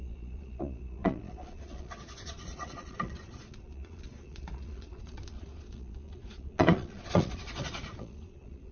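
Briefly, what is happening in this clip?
A wooden spatula scraping and knocking against a GreenPan ceramic nonstick frying pan as it works under a pancake.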